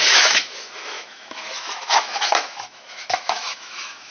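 A wooden box sliding out of its sleeve with a brief scraping rustle. A few light knocks of wood on a tabletop follow.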